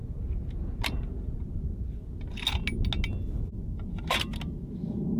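Bolt of a bolt-action Tikka rifle being worked between shots: a few sharp metallic clicks and clinks, one about half a second in, a quick cluster around the middle and another click later on.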